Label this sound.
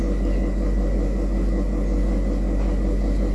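hum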